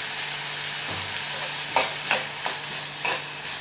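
Chopped onion, tomato and capsicum sizzling in oil in a metal kadhai. From about halfway through, a metal spoon scrapes and knocks against the pan in quick repeated strokes as the vegetables are stirred.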